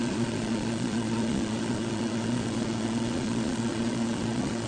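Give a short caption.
Steady hum and hiss of a running PowerPC G4 Mac as it boots, made up of its fan and drive noise, with two even hum tones.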